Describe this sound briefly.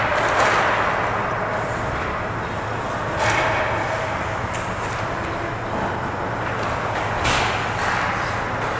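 Ice hockey game in an arena: steady rink noise with scattered sharp clacks and knocks of sticks, puck and skates.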